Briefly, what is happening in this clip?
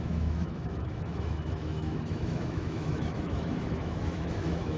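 Freight train of multilevel autorack cars rolling past close by, a steady rumble and rattle of wheels on rail.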